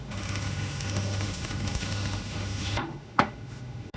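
Electric arc welding on a truck tie rod end: a steady crackling sizzle with a low electrical hum, which cuts off sharply about three seconds in as the arc is broken. A single sharp click follows a moment later.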